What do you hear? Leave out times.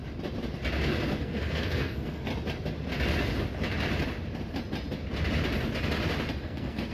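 Freight cars of a CSX train rolling past close by.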